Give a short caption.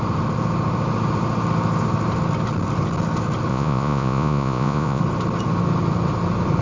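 International Harvester tractor engine running steadily as the tractor drives along, heard from inside its cab.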